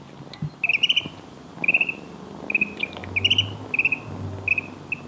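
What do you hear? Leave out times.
Ducklings peeping.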